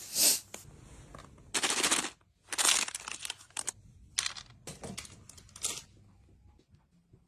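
Small wrapped chocolates rattling out of a plastic bag, with packaging crinkling and pieces clattering, in several short bursts, one a quick run of rapid clicks.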